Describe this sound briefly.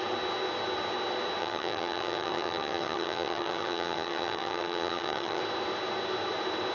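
Geeetech Mizar S FDM 3D printer running a print at 60 mm/s.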